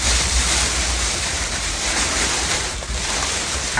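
A large sheet of thin clear plastic rustling and crinkling as it is lifted and spread out over a layer of foil crisp packets.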